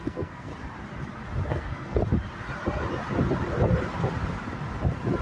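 Car engines and road noise at highway speed, heard through an open car window, with wind buffeting the microphone in irregular low gusts.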